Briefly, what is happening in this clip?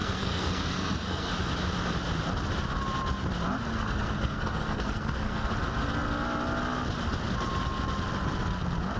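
Car engine heard from a camera mounted on the car's bodywork, rising in pitch under acceleration with quick drops at the gear changes, holding a steady note for long stretches.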